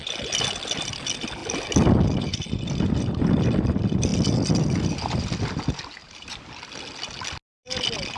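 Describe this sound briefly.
Water splashing and dripping as a landing net is dipped and swung through shallow saltwater to land a small trout.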